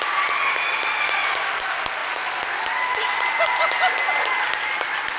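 Audience applauding, with one pair of hands close by clapping steadily about four times a second over the general applause.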